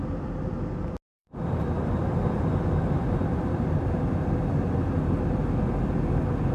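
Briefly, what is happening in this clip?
Steady cabin noise of a jet airliner in cruise: airflow and engines heard from a window seat as a constant noise with a low hum.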